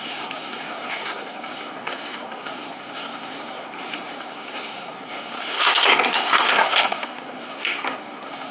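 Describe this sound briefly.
A cloth being rubbed over a wooden surface in repeated wiping strokes.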